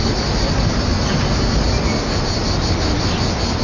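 Insects chirring in a steady, high-pitched outdoor chorus over a faint low background rumble.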